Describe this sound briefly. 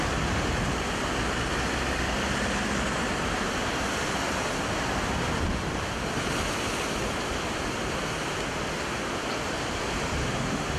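Heavy sea surf breaking on a rocky shore and breakwater: a continuous wash of crashing waves, with wind rumbling on the microphone.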